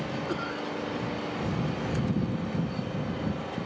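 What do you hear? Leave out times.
Launch-pad machinery running with a steady drone and several steady humming tones, as the Soyuz rocket is raised upright on its erector.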